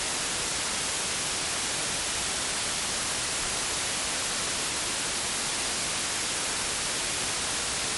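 Steady hiss of static on a soundless video track, with no other sound over it.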